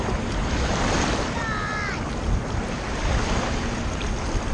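Small waves washing in the shallow surf, with wind buffeting the microphone. A short high chirp sounds about two seconds in.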